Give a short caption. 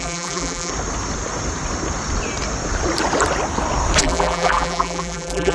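Creek water running in a steady hiss.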